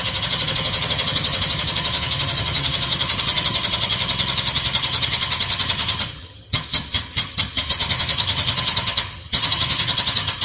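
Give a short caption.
Air-powered hydraulic pump of a frame-straightening rack running steadily with a fast pulsing chatter as the ram pulls a kinked frame rail out.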